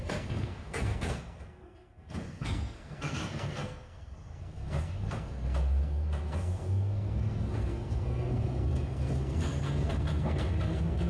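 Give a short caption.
1972 Mk 2 tube stock train pulling away, heard from inside the carriage. A door warning tone ends just as it starts, and a few knocks follow as the doors close.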